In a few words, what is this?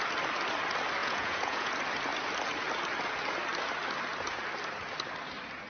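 audience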